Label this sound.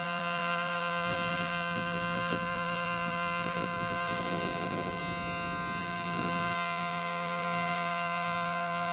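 siren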